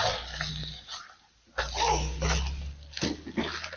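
A spoon stirring and scraping tomato sauce in a metal pot on a portable camp stove, a few faint intermittent scrapes and knocks.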